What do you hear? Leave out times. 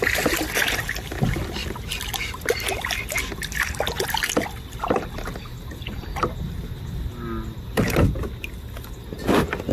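Water splashing and handling knocks around a fishing kayak, coming in irregular bursts.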